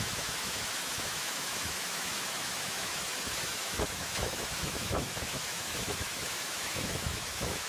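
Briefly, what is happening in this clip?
Heavy hail coming down hard in a dense, steady hiss.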